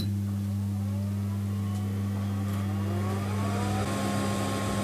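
Rawmid multi-oven started with a click of its start button, then its motor running with a steady low hum while a whine glides up in pitch as it spins up, levelling off about four seconds in.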